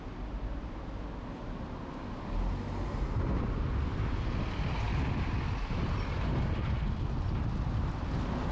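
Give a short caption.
Road traffic: a motor vehicle passes close.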